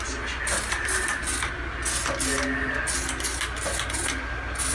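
Plastic trigger spray bottle pumped over and over onto an electric stovetop: a dozen or so short sprays, about two to three a second.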